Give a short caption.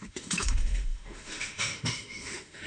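Glass and porcelain clinking and knocking together as dishes and vases are shifted around in a box and a porcelain vase is lifted out.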